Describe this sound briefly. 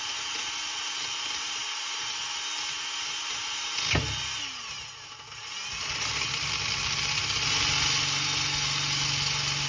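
Cordless drill running at high speed, boring out the hole of a metal battery cable ring terminal.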